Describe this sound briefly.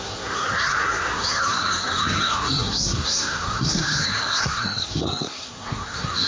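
Many birds calling at once: a dense chatter of overlapping short calls, with higher, thinner calls repeating over it throughout, and irregular low rumbles underneath.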